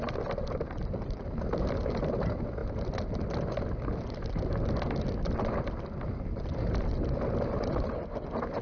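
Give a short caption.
Mountain bike running fast down a rough dirt and rock trail: tyres rumbling over gravel and stones, with frequent knocks and rattles from the bike over bumps and wind buffeting the microphone.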